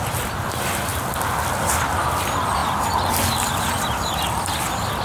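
Steady outdoor background hiss with a few faint high bird chirps and occasional soft steps on grass.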